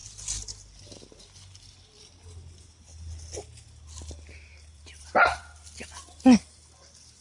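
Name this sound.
dog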